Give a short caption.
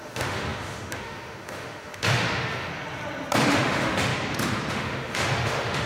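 Volleyball smacked by players' forearm passes and overhead sets, four sharp hits, each trailed by the echo of a large gym.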